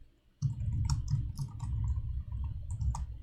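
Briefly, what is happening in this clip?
Typing on a computer keyboard: quick runs of key clicks in spurts, with brief pauses between them.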